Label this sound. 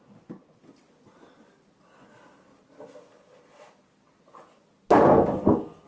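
basketball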